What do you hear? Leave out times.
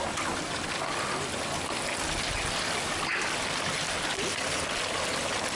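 Lake water lapping and trickling gently around sailboat hulls.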